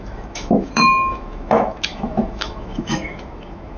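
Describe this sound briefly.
A drinking glass clinking against the table and glassware.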